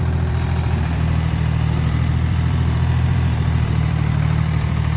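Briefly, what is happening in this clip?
Ford 3000 tractor's three-cylinder engine running steadily at a low, even speed as the loader tractor moves about.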